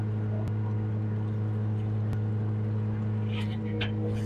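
Sumitomo SH210 amphibious excavator's diesel engine running steadily at a constant speed, heard from inside the operator's cab as the machine travels through water on its pontoons. A few short hissing noises come near the end.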